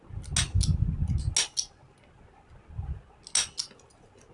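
Small handheld stapler snapping shut through paper glued on cardboard: three sharp clicks, about one and then two seconds apart, each followed by a lighter click as the stapler springs back. Low rustle of the card being handled around the first two.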